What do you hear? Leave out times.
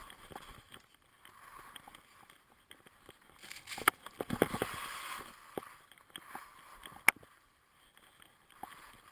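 Skis scraping and carving over packed snow at speed, heard from a camera on the skier, with many sharp clicks and knocks among the scraping.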